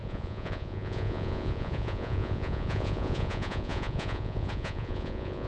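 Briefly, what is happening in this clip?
Inside the cabin of a Mitsubishi Lancer Evolution IX rally car, its turbocharged four-cylinder engine revs hard at full stage pace. The pitch climbs and drops again and again through gear changes, with gravel stones pinging and clattering against the underbody throughout.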